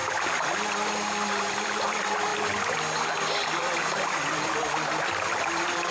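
Small creek's water babbling steadily, with fine trickling ticks throughout.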